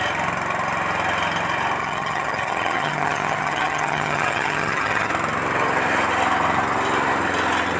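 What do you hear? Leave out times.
Small petrol engine running steadily under load, driving a feed mixer through a pulley and worm gearbox while the ribbon agitator churns a full charge of about 160 kg of feed; the mixer was filled before the engine was started, as a strength test.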